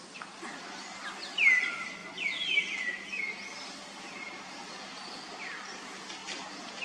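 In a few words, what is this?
animal call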